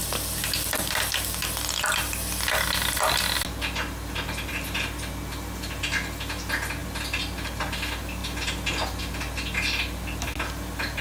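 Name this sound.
deep fryer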